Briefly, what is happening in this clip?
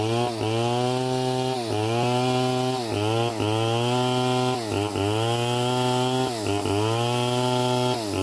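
Power saw machine cutting through timber.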